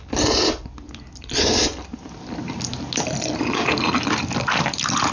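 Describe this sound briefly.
A person slurping up chewy, sauced ramen-style jjolmyeon noodles in loud, short gulps.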